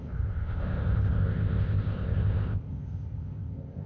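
Low, steady rumble of airport terminal background noise with a hiss on top that cuts off abruptly a little before three seconds in.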